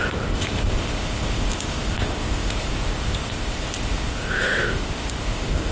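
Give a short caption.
Computer mouse buttons and keyboard keys clicking: about a dozen short, sharp clicks at irregular intervals, faint.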